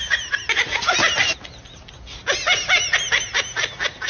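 A person laughing in short repeated bursts, which stop for about a second in the middle and then start again.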